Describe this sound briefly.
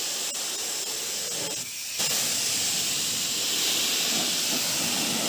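High-pressure water jet from a pressure washer lance, rinsing snow foam off a car radiator's fins and spattering the concrete floor: a steady, loud hiss.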